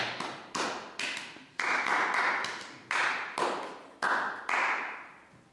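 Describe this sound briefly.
Irregular runs of hand claps and slaps.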